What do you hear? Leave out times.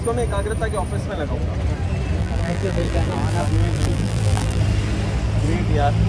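A motor vehicle engine running at idle close by: a steady low hum that grows gradually louder, with people talking quietly over it.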